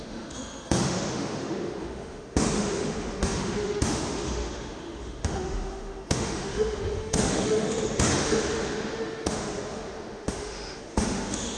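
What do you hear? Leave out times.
Boxing gloves hitting focus mitts.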